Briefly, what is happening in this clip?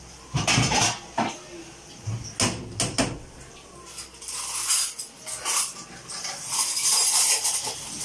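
Metal dishes and bowls clattering and knocking against each other and a stainless-steel sink as they are washed.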